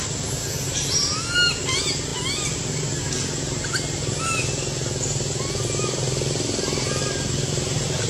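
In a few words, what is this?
engine, animal calls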